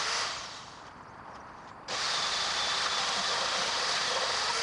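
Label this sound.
electric pole saw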